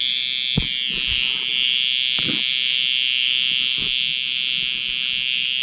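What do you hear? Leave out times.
A cicada singing at close range.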